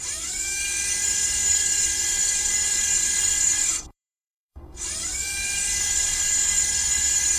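Whine of the Curiosity rover's small electric mast motor turning. It spins up with a rising pitch and holds a steady high whine, then winds down with a falling pitch and cuts off about three and a half seconds in. After a brief silence it spins up again and holds.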